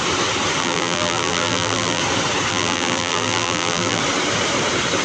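Small waterfall pouring over boulders into a river pool: a steady, even rush of water.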